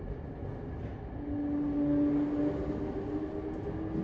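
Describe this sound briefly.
Interior running sound of a Toei 5300 series train with Mitsubishi GTO-VVVF control: the steady rumble of the moving car, with wheels clicking over rail joints.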